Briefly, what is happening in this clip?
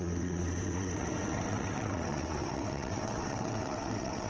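Home-built electric snowmobile with an ME1115 motor running across snow: a steady running noise from the track and drivetrain with a thin high whine.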